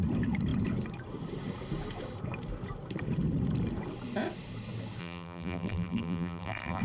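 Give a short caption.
Scuba breathing heard underwater through a regulator.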